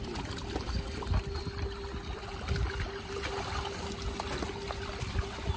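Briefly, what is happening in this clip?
Water splashing and trickling as live fish thrash in a seine net being gathered in shallow pond water.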